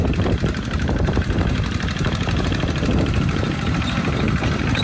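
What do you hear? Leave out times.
Single-cylinder diesel engines of two-wheel walking tractors chugging under load as they haul rice trailers through mud, several engines at once.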